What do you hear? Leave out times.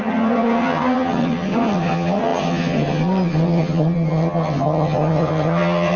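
Historic rally car engines at full throttle on a tarmac stage, the revs climbing and dropping again and again through gear changes and braking.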